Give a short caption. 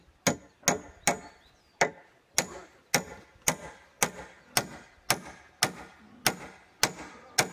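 Claw hammer driving nails into the timber rafters of a small roof frame.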